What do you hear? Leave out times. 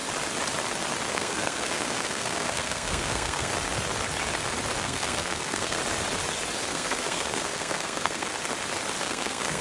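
Steady rain falling and pattering on wet concrete and rock, with a few dull low thumps scattered through it.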